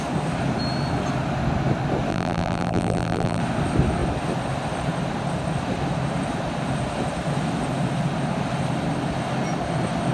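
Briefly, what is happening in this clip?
Liebherr 974 crawler excavator's diesel engine running steadily under load as it digs and swings its bucket.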